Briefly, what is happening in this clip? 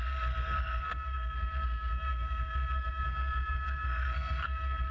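Rescue helicopter hovering, heard from a camera mounted on its fuselage: a loud, steady rotor rumble with a high whine held on a few steady pitches.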